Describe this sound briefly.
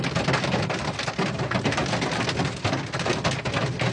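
Hail pelting down hard: a loud, dense clatter of countless hailstones striking.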